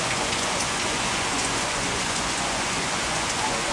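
Heavy rain in a downpour: a steady, even hiss of rain hitting the ground, with a few sharper drops ticking through it.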